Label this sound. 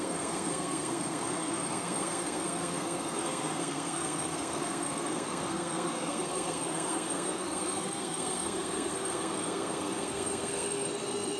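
jet engine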